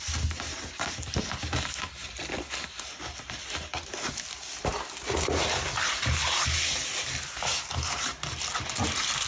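A rolled diamond painting canvas under its plastic film being rolled back and handled on a table: irregular rustling and crinkling of the plastic with soft knocks, and one louder knock about five and a half seconds in.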